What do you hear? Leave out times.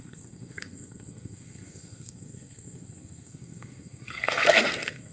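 Water dripping and sloshing as a wet gill net is hauled in by hand in shallow water.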